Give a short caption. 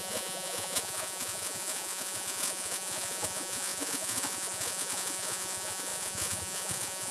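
2007 Jeep Grand Cherokee's 3.7-litre V6 idling with the hood open, with a steady hiss from around the plastic intake manifold. The hiss may be the normal noise that plastic intakes make rather than a vacuum leak.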